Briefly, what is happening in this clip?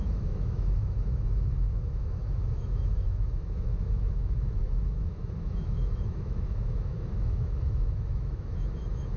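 Cabin noise of a 2018 Mitsubishi Pajero Sport 4x4 cruising at highway speed. The tyres, the wind and the 2.4-litre turbodiesel blend into a steady low rumble.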